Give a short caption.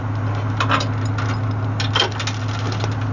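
Steel trailer safety chains clinking and rattling as they are unhooked from the hitch, a scatter of sharp metallic clinks, over a steady low hum.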